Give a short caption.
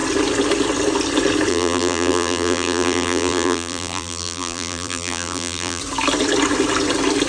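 Kitchen tap running steadily, its stream splashing into a bowl of water in a stainless steel sink.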